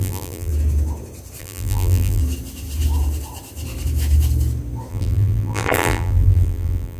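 Paintbrush scrubbing paint into a cotton dish towel to blend it, in repeated rubbing strokes roughly one a second. A single short sharp noise about five and a half seconds in is the loudest moment.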